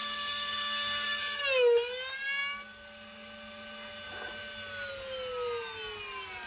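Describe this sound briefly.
Desktop CNC mill spindle whining as a 3.25 mm drill cuts into an aluminum mold block.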